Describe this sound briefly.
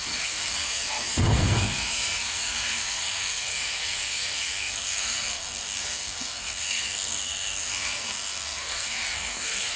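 Beiyuan Xpert oil-bath sheep-shearing handpiece running steadily as it clips through fleece, a continuous buzzing hiss.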